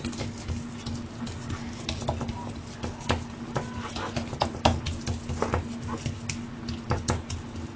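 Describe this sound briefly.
Hands patting and pressing dough flat on a wooden board: faint, irregular soft taps and slaps.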